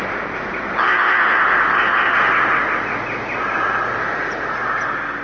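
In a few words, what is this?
bird flock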